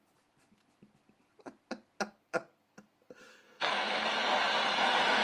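CB radio receiver: near quiet with a few short clicks, then at about four seconds in a loud, steady hiss of static comes on abruptly as an incoming carrier opens the receiver.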